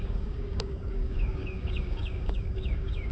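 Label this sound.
bird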